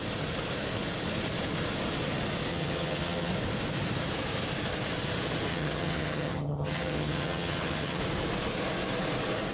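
Hot-air balloon's propane burner firing in one long, steady blast of rushing noise, thinning for a moment about two-thirds of the way through.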